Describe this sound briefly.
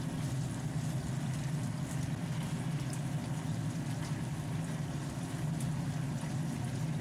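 Thick soy and oyster sauce bubbling and sizzling in a frying pan of chicken and button mushrooms.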